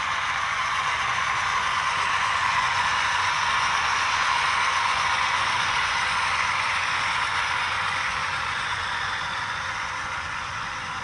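HO scale model freight train rolling past on the layout: a steady rushing clatter of small metal wheels on the rails. It swells in the middle and fades near the end.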